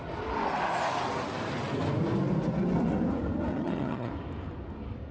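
USAF Thunderbirds F-16 Fighting Falcon jets passing by, a loud jet-engine noise that swells about a second in with a sweep falling in pitch, then turns lower and eases off toward the end.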